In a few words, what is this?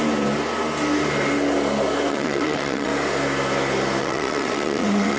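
vacuum cleaner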